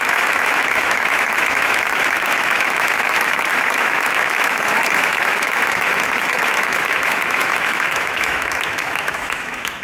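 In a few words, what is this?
audience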